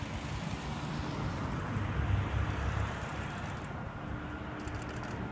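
Street traffic noise: a steady wash of road noise, with a low rumble that swells briefly about two seconds in.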